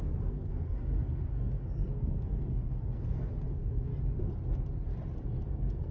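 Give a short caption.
Steady low rumble of a car driving slowly, heard from inside the cabin: engine and tyre noise from the car carrying the camera.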